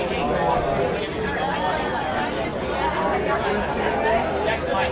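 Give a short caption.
Several people talking at once on the street, their voices overlapping into an unintelligible chatter.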